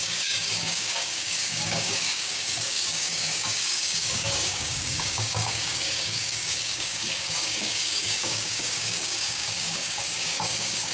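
Tap water running steadily into a stainless steel bowl in a steel sink, splashing over pork trotters as hands rub and turn them in the stream, with a few small knocks.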